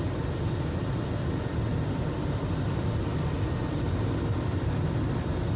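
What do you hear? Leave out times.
Automatic conveyor car wash heard from inside the car.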